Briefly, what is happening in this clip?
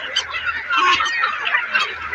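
A large flock of chickens clucking and calling continuously, many birds overlapping at once.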